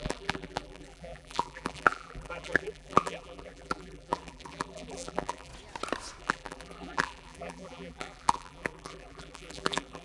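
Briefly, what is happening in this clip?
Pickleball paddles striking a hard plastic ball during doubles rallies: sharp pops at irregular intervals, some loud and close, with the ball bouncing on the court between hits.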